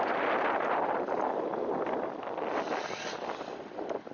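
Toyota LandCruiser 79 Series V8 turbo diesel running under load through a 3-inch exhaust as the ute pulls away, loud at first and fading from about two seconds in. Short sharp crackles come in the last second.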